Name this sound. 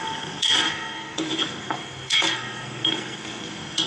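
stirring pot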